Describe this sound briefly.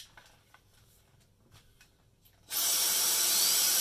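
A sharp click.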